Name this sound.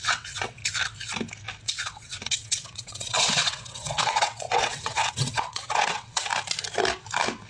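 ice chewing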